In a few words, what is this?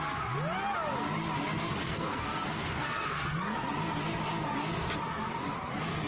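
drift car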